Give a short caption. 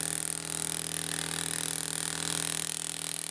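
Home-built air graver running on a test: the modified compressor pulses air through the tubing to the black Delrin handpiece, whose piston hammers steadily, giving a steady pitched hum with a high hiss.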